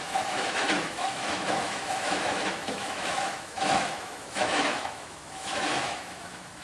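Popcorn rustling and clattering as it is scooped and thrown back and forth across a perforated stainless-steel sifting table with a plastic scoop, shaking unpopped kernels out through the holes. The swishes come about once a second and grow fainter toward the end.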